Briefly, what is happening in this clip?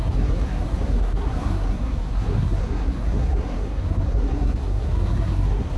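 Steady low rumble of a vehicle driving on a paved road, heard from inside the cab: engine and tyre noise.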